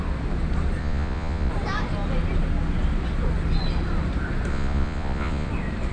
四四南村, 信義區, Taipei City - in the Park
4 November 2012, 15:06